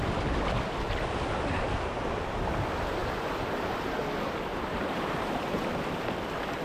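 Fast river current rushing steadily past a canoe running a swift, with wind buffeting the microphone.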